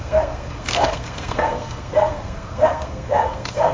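A dog barking over and over, short barks about twice a second, over a steady low rumble, with a brief crackle about a second in.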